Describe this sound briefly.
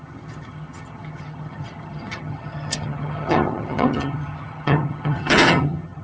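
Socket ratchet clicking in quick runs as the 15 mm bolts on the rotary cutter's gearbox inspection cover are turned out, followed later by a few louder metal clanks.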